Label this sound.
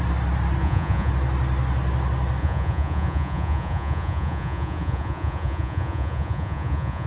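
diesel railcar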